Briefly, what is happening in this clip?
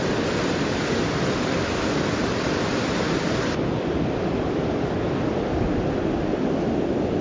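Fast-flowing mountain river rushing over boulders and through rapids: a steady, dense rush of white water.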